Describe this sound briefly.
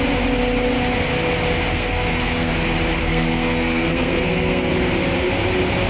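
Heavy rain pouring down in a steady, dense hiss. Faint held tones underneath change pitch now and then.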